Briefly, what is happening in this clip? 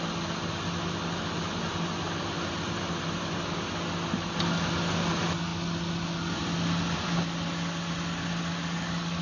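Komatsu excavator's diesel engine running steadily while the boom and bucket dig in wet mud.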